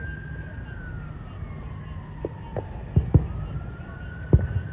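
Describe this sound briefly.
Aerial fireworks shells bursting in a string of sharp, irregular bangs.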